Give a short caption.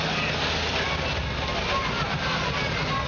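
A motorcycle engine running at idle, a steady low rumble, with people talking around it.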